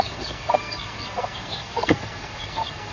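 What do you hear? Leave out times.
Young chicks peeping in a string of short falling chirps.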